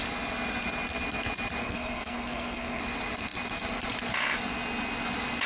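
Keyboard keys typed in irregular runs of soft clicks, densest about a second in and again near the middle, as a password is entered.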